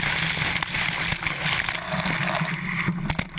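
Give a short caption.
Water rushing loudly and steadily past a GoPro in its waterproof housing mounted on the tail of a longboard surfboard riding through whitewater.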